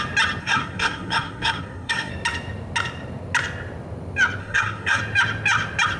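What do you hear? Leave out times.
Spanish cedar turkey box call, its paddle lid stroked across the edge of the box to make turkey yelps. A couple of single strokes come first.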